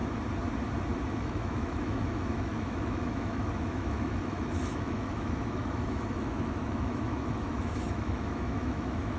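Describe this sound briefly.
Ford Maverick's cabin heater blower running on full, a steady rush of air from the dash vents.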